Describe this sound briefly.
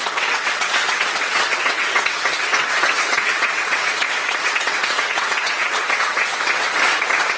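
Audience applauding: steady, dense clapping from many hands.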